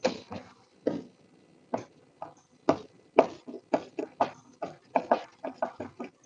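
Small screwdriver turning the screws of a plastic electric fence tester's back cover: an irregular run of short clicks and scrapes, a few each second.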